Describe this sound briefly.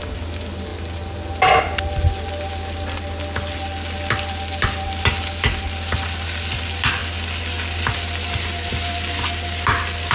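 A metal spoon breaking up ground beef in a nonstick frying pan, giving irregular sharp clicks and taps against the pan, with the faint steady sizzle of frying underneath.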